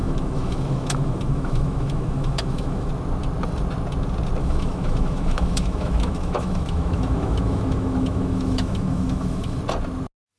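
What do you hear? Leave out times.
Kei van driving, heard from inside the cabin: a steady engine and road rumble with a few faint, irregular clicks.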